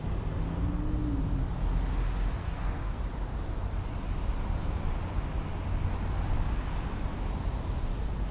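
Street traffic: a steady low rumble and hiss of passing cars.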